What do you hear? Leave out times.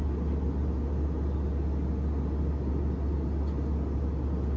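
Steady deep drone of an airliner cabin in flight: engine and airflow noise, even and unchanging throughout.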